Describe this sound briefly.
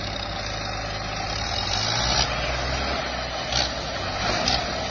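Two old diesel tractor engines, a Mahindra and a Ford, running steadily together under heavy load while they pull against each other in a tug-of-war.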